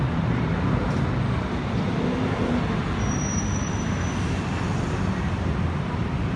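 Steady city road traffic, a continuous rumble of passing cars and buses, with a faint brief high whistle about three seconds in.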